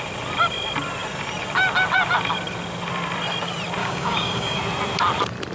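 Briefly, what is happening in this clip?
Geese honking in scattered bursts of several calls at a time.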